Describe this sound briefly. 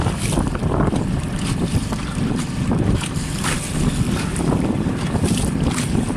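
Wind buffeting the microphone in a small open boat on the water, a steady rumble with gusts, mixed with water splashing against the hull.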